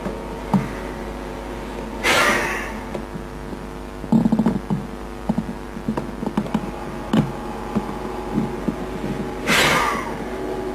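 Two sharp, forceful exhalations, one about 2 seconds in and one near the end, each a loud rush of breath that dies away within a second: the pulsed breath used to charge water with a quartz crystal. A steady hum runs underneath, with scattered small knocks and clicks between the breaths.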